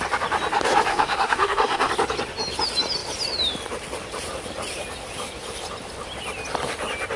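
Rapid rhythmic panting, about five breaths a second, that fades out after about three seconds.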